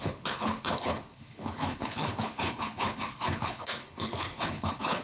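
Hand-held lever can opener punching and prying its blade around the rim of a tin can lid: a steady run of sharp clicks, about four a second, stopping near the end.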